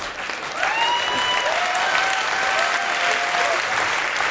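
Theatre audience applauding after a punchline, the clapping swelling up about a second in, with a few drawn-out cheers heard over it.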